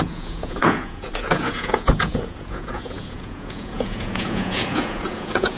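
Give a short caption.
Hard plastic clicks, knocks and rubbing as hands work the BMW F30's tail-light housing and bulb carrier: a dozen or so scattered sharp clicks.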